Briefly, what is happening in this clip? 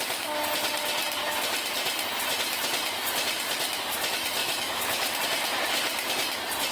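Indian Railways express train, hauled by a WAP-7 electric locomotive, passing close at high speed without stopping.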